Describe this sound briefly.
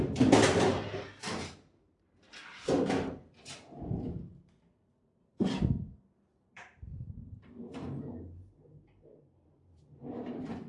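Steel filing-cabinet drawer being worked onto its ball-bearing metal slides: irregular metal clanks and knocks.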